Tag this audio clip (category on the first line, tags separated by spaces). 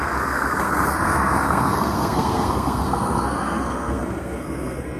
Sound effects > Vehicles
car engine vehicle